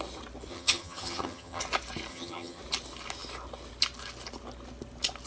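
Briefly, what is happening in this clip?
Biting kernels off an ear of fresh sweet corn on the cob and chewing, close to the microphone.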